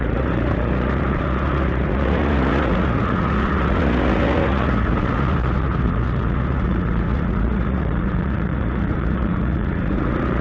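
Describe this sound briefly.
Kymco Maxxer 300 ATV's single-cylinder four-stroke engine running steadily under way on a dirt track.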